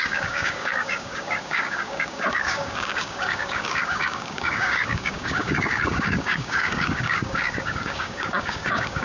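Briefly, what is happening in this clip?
Domestic ducks quacking.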